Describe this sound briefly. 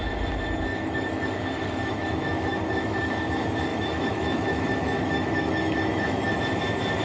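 GB Railfreight Class 66 diesel locomotive idling while it waits, its two-stroke EMD V12 engine running steadily with a constant high-pitched whine over the drone.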